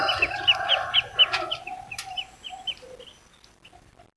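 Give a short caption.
Backyard chickens calling.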